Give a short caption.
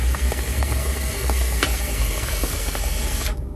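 Vape atomizer on a tube mod firing during a long draw: a steady sizzling hiss of the coil vaporising e-liquid as air is pulled through it.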